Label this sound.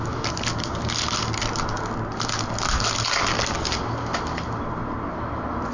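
foil wrapper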